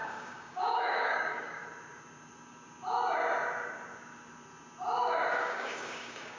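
A person's voice calling a one-word cue three times, about two seconds apart, each call echoing in a large hall.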